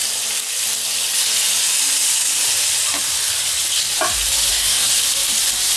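Floured veal fillets sizzling steadily as they fry in olive oil in a pan, with a couple of short clicks about two and a half and three and a half seconds in as tongs turn the fillets over.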